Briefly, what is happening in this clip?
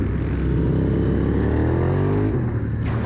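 Aprilia SXV V-twin supermoto engine heard onboard at speed, rising in pitch several times as it accelerates out of corners and falling back as it comes off the throttle, over a steady rush of wind noise.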